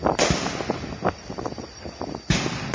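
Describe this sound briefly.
Aerial firework shells bursting in the sky.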